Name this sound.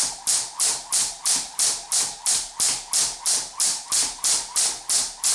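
jump rope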